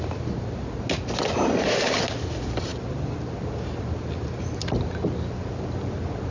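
Hands and a small potted pond plant moving in shallow water: two light knocks, then a short splash and trickle of water lasting under a second, and two more soft knocks about four and a half seconds in.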